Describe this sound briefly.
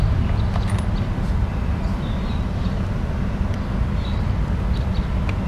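A steady low rumble in the background, with scattered light metallic clicks and clinks as parts are handled on a split motorcycle engine crankcase.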